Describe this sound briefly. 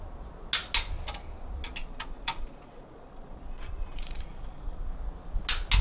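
Click-type torque wrench being pulled on LS1 cylinder-head stud nuts during a 50 foot-pound tightening pass.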